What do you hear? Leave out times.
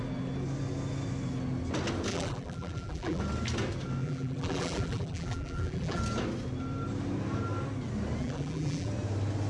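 Engine of a heavy junkyard car-handling machine running and revving up and down as it manoeuvres, its reversing alarm beeping in several spells.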